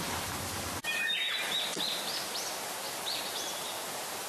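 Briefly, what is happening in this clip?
Japanese green woodpecker calling.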